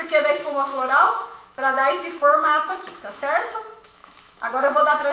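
A woman speaking, in three stretches with short pauses between them.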